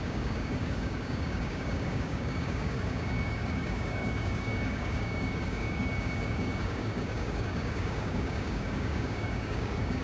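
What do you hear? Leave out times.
Ship's engine-room machinery running: a loud, steady low rumble with a constant high whine over it.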